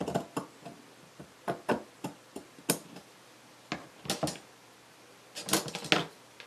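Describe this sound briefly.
Pinking shears cutting through lace: a run of sharp metal snips in irregular clusters with short pauses between them.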